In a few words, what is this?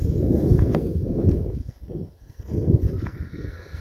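wind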